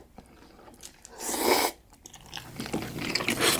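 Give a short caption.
Instant cup ramen noodles eaten with chopsticks into a close microphone.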